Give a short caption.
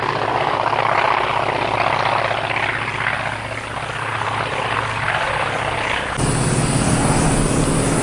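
Radial-engined North American T-28 Trojan propeller aircraft droning overhead.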